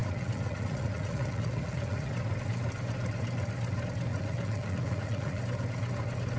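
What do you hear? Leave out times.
TuffSew portable walking foot sewing machine, driven by a small bolt-on domestic motor through a belt speed reducer, sewing through layers of leather strap.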